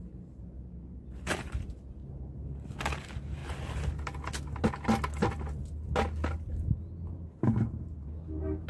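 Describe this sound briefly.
Soil or compost poured from a plastic bucket into a raised bed, with sharp knocks from the bucket and gloved hands working the soil.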